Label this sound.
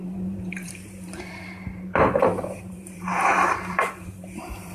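bottle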